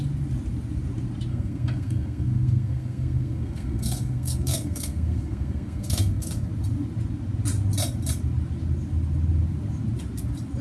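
Several ceiling fans running together, a steady low hum. Over it come bursts of small light metallic clicks and rattles, several times, as a fan's pull chain and its hanging tag are handled.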